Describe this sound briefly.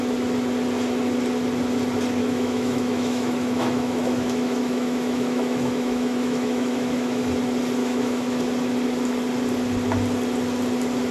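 Steady electrical hum of a Philips induction cooktop running, over a low sizzle of bread pakoras frying in oil in a kadhai. A few light clicks of a spatula against the pan.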